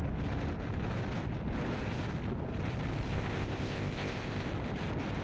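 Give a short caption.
Heavy wind buffeting on the microphone of a motorcycle moving at road speed, with the bike's running noise mixed in underneath.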